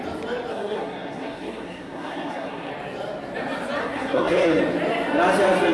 Granjas México, Ciudad de México, D.F., Mexico - Fittipaldi Press Conference